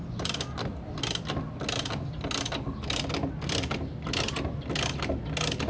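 Hand socket ratchet clicking in short bursts about every half second or so, on each back-stroke, as it loosens an engine-hanger bolt.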